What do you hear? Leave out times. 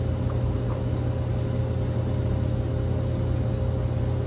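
Steady low mechanical hum of kitchen equipment.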